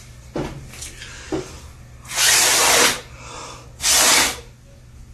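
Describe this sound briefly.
A person blowing hard by mouth onto wet acrylic paint, three long puffs of breath with fainter breaths between, pushing the poured paint outward from the centre of the canvas in a Dutch ring pour.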